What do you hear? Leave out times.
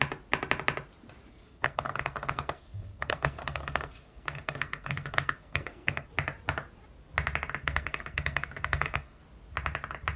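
Aula F75 mechanical keyboard with Leobog Reaper switches and MOA-profile keycaps being typed on. First come separate keystrokes, as when the large stabilized keys are pressed one at a time.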